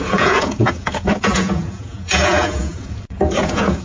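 Steel ladle stirring thick curry masala in a pan: a series of scrapes and clinks of metal against the pan, the sharpest clink a little over two seconds in, ringing briefly.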